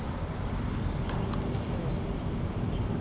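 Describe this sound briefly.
Steady low rumble of city background noise, such as distant road traffic, with no distinct events.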